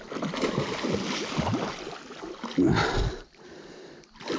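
Water splashing as a hooked king salmon is brought in, with one louder splash about three seconds in.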